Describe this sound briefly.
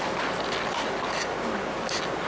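Scattered small clicks and rustles of people moving about and handling things, over a faint steady room hum.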